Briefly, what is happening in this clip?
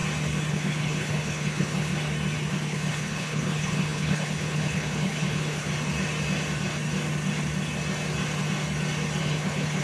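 KitchenAid stand mixer running steadily, a steady low motor hum, its whisk whipping egg whites into meringue as hot sugar syrup is streamed in.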